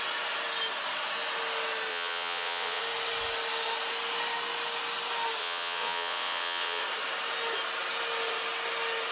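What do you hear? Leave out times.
Electric die grinder with a coarse Saburrtooth flame burr grinding a small wooden carving: a steady motor whine over the rasping hiss of the burr cutting wood.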